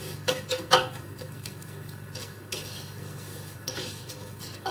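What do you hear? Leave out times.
Wooden spoon stirring and scraping toasting breadcrumbs and sugar in lard around a stainless steel pot, with irregular knocks and scrapes against the metal.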